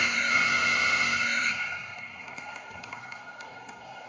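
Gym scoreboard buzzer sounding one loud, steady blast to end the first quarter of a basketball game. It cuts off abruptly under two seconds in, with a short ring of echo in the hall.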